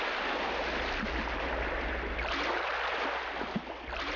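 Sea water rushing and washing, swelling louder twice, over a low steady rumble.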